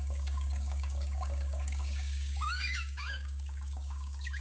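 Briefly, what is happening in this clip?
Tap water running steadily into a metal basin while a baby monkey is bathed.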